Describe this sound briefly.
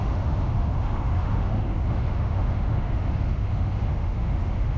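Steady low rumble of a moving vehicle: engine and road noise heard from the vehicle during a ride.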